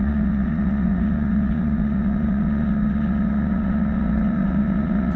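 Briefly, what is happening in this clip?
BMW R1200 boxer-twin motorcycle engine running steadily at cruising speed.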